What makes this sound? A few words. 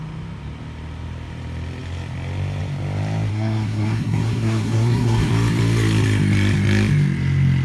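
dirt bike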